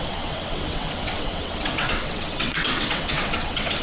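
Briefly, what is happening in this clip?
Typing on a computer keyboard.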